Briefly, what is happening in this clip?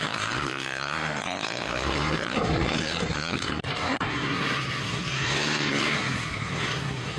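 Motocross bikes racing on a dirt track, their engines revving up and easing off again and again as the riders go by, swelling and fading in loudness.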